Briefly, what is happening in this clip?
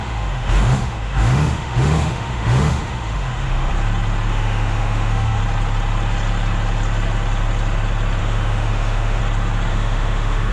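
Freshly installed P-pump Cummins diesel idling, heard from inside the truck's cab.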